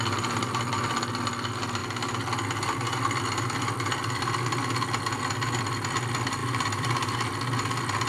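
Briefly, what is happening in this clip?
A belt-driven 1920s Wade bench lathe running under its electric motor and flat belt, with a steady hum and a constant fine clatter from the bearingless spindle, which has just been greased.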